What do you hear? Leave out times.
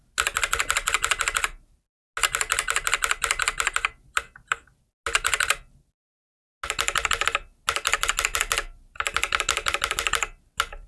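One key on an aluminum NK65 keyboard with NovelKeys Cream linear switches and GMK keycaps, pressed rapidly over and over in short bursts separated by brief silences. The switch is first stock.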